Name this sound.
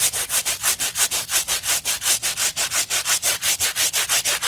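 scrub brush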